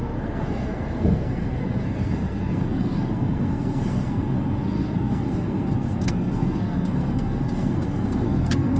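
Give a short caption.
Car driving slowly, heard from inside the cabin: a steady low rumble of engine and road noise.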